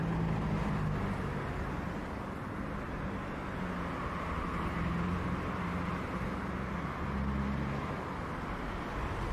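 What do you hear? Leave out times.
Street traffic: car engines running and passing, a steady road noise with engine hum that swells and fades as vehicles go by.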